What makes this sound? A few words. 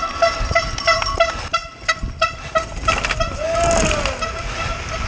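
bicycle brakes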